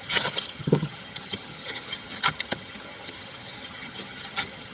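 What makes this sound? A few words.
chisel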